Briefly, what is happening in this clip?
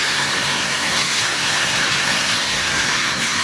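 Twin Pratt & Whitney Canada PW545 turbofans of a Cessna Citation 560XLS business jet idling on the ground: a steady, loud jet rush with high whining tones that drift slightly in pitch.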